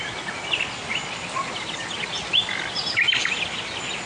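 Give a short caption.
Songbirds singing.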